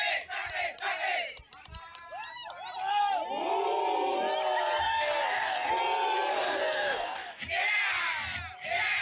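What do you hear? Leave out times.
A squad of men shouting together in unison during a group drill.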